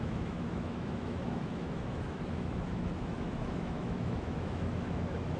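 Steady rushing of turbulent whitewater pouring through the river below a dam.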